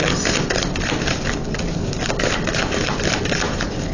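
A tarot deck being shuffled by hand: a fast, irregular run of sharp card clicks and flicks.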